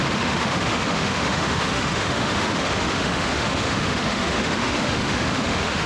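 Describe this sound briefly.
Flood-swollen creek in spate: a loud, steady rush of fast muddy water.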